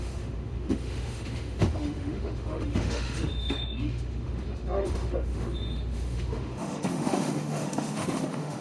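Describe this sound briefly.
Cardboard packages knocking and thudding as they are loaded and stacked in a trailer, over a steady low rumble of warehouse machinery.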